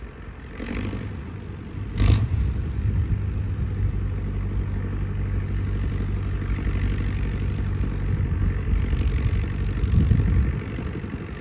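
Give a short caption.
IHC 844 AS tractor's diesel engine running steadily as it pulls a meadow roller, growing louder as it approaches.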